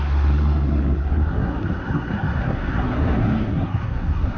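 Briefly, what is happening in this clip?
Heavy cargo trucks' diesel engines rumbling at close range on a dirt road.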